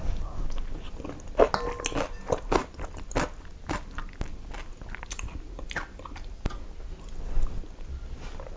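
Close-up mouth sounds of a person eating rice porridge with kimchi: wet chewing with irregular crunchy clicks and smacks. A few light clinks of utensils against the bowl about two seconds in.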